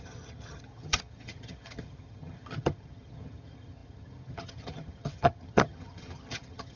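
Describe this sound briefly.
Scattered sharp clicks and knocks of an electric crepe maker and kitchen utensils being handled on a tabletop, about half a dozen in all.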